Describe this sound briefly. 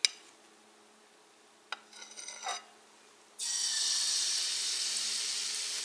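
A metal ladle clinks a few times against a bowl as egg batter is stirred.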